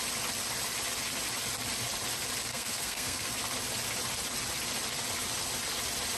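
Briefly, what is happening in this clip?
Copperas Falls, a thin waterfall, pouring steadily onto flat rock and a shallow pool, with water dripping and splashing close by from a rock overhang. A constant, even rush with no change.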